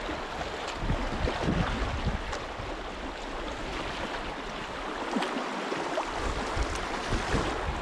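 Fast, swirling river water rushing past a canoe's hull, with wind rumbling on the microphone and now and then the splash of a paddle stroke.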